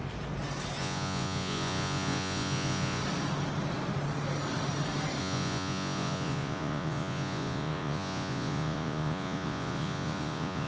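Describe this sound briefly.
Steady low mechanical hum.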